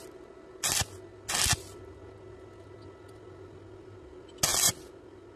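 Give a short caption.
Stick (arc) welding.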